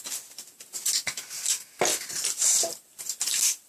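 Scattered short scrapes, taps and rustles of forks on plates and sweet packets being handled at a table, the loudest about two seconds in.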